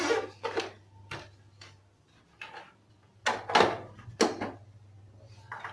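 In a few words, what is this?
plastic parts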